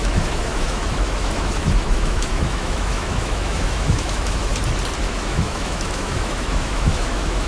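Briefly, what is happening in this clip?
Torrential rain drumming on a car's roof and windshield, heard from inside the car: a dense steady hiss full of small drop impacts, over a steady low rumble.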